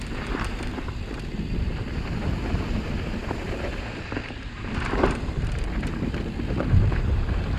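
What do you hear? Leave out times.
Mountain bike rolling fast down dusty, rocky dirt singletrack: wind buffeting the microphone and a steady tyre rumble, with small clicks and rattles from the bike over rocks.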